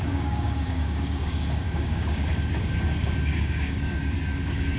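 Union Pacific manifest freight train rolling past: a steady low rumble of steel wheels on the rails as the trailing locomotive goes by and the freight cars follow.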